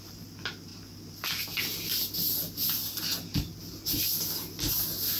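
Sheet of paper being folded by hand and its crease pressed flat: faint rustling with a few short, soft taps.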